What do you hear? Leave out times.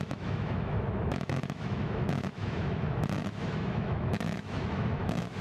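Daytime fireworks display: aerial shells bursting in a continuous rumble of reports.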